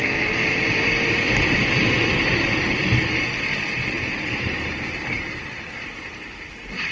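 A motorcycle engine runs under road and wind noise while riding, growing quieter over the last few seconds as the bike slows. A single short click sounds near the end.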